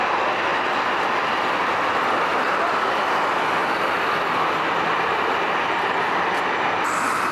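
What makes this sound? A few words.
aircraft engine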